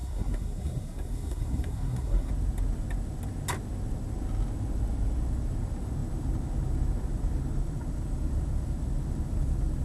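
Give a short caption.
Low, steady road and engine rumble heard from inside a slowly driving car's cabin.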